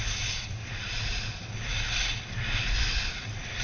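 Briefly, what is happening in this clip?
Skis carving on packed piste snow in quick successive turns: a scraping hiss that surges with each turn, over a steady low rumble of wind on the microphone.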